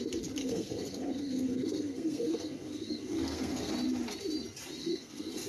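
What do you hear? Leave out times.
Several domestic pigeons cooing continuously, their low, rolling coos overlapping one after another.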